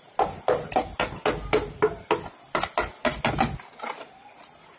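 Metal spoon knocking against a plastic tub, about a dozen sharp taps in quick succession, as wasp larvae and pupae are scraped out into the cooking pot; the tapping stops a little before four seconds in.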